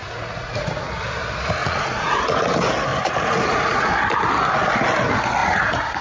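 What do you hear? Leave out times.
Skateboard wheels rolling on a rough concrete skate bowl.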